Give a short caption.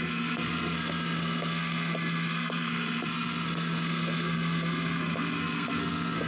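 Hitachi Ultrastar C10K147 2.5-inch 10,000 rpm SAS hard drive running at full speed, with a steady hum and a high whine.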